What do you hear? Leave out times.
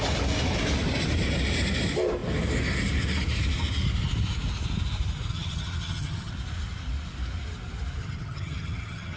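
The SL Gunma train, a steam locomotive with brown passenger coaches and a blue electric locomotive in the consist, approaching and passing with a growing rumble and wheels clattering over the rails.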